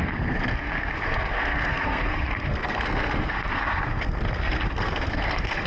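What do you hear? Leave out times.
Wind buffeting the microphone of a camera on a mountain bike in motion, over tyres crunching on a loose, stony dirt trail and the bike rattling with many small knocks as it rolls over the rough ground.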